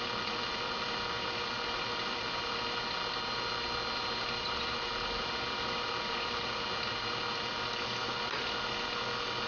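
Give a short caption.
Steady background machine hum made of several fixed tones, unchanging throughout.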